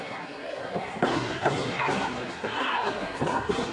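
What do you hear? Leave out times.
Repeated heavy thuds of wrestlers' bodies and feet hitting the wrestling ring's canvas mat, mixed with people shouting.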